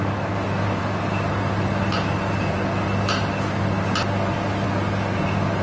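Steady low electrical hum, with three short clicks of a knife touching the plate as it cuts down through a stack of pancakes.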